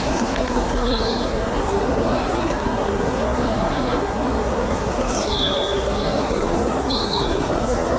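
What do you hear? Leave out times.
Small birds chirping now and then over a steady outdoor hiss.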